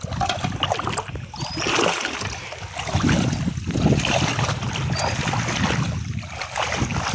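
Water sloshing and splashing around legs wading through a shallow pond, rising and falling with each stride.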